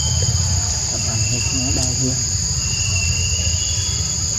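Steady insect chorus in the forest: a continuous high-pitched shrill drone in two steady tones, with a few short fainter high trills on top, over a low steady rumble.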